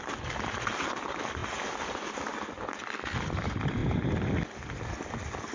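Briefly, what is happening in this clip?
Mountain bike rolling fast down a dirt trail: a dense crackle of tyres over stones and grit and the bike rattling.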